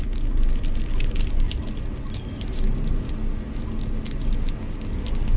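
Origami paper being creased and folded by hand: soft rustling and crinkling with many small paper clicks, over a steady low hum.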